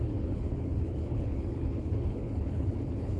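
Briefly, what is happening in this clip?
Low, steady rumble of an Airbus A350-900 heard inside the passenger cabin.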